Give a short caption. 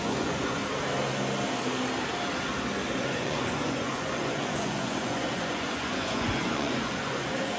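Upright Dyson vacuum cleaner running steadily as it is pushed back and forth over carpet.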